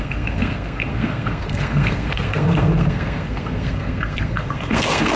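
Crunchy baked cracker (Arnott's Shapes Cheesy Garlic Pizza) being bitten and chewed: a run of short, crisp crunches. Near the end there is a louder rush of noise, then the sound cuts off suddenly.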